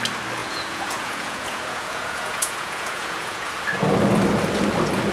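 Steady rain with scattered drips ticking off a roof edge. About two-thirds of the way in, a low rumble of thunder comes in suddenly, louder than the rain, and carries on.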